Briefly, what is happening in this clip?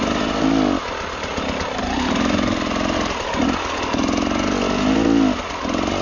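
KTM enduro dirt bike engine revving up and down in short throttle bursts, again and again, as it is ridden slowly over rocks.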